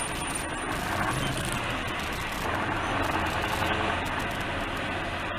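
Steady engine and tyre noise of a vehicle driving on at highway speed, heard from inside the cab.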